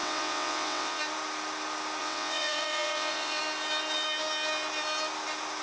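Bosch plunge router running with its bit trimming the edge of a spinning laminated plywood disc, driven by a washing machine's universal motor: a steady motor whine with the noise of the cut. A second, higher whine joins for a few seconds in the middle.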